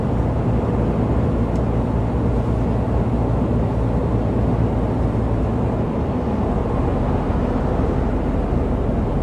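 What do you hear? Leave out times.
Inside the cab of a Mercedes-Benz truck cruising on a motorway: a steady low engine drone with road and tyre noise.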